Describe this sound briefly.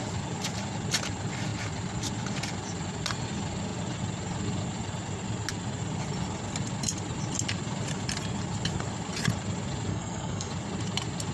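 Scattered small metal clicks and clinks as the bearing cover and aluminium end shield of a stand fan motor are handled and fitted together, over a steady low background hum.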